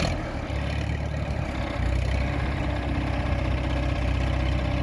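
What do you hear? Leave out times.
Farmall tractor engine idling.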